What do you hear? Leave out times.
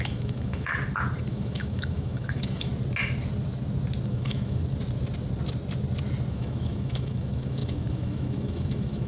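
Clear orange glitter slime being squeezed and stretched by hand, with wet sticky clicks and pops.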